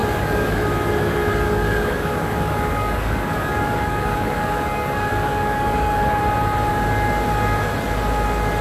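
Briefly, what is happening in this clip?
Air-cooled McQuay chillers running: a steady drone of condenser fans and compressors, with several steady whining tones over a low rumble.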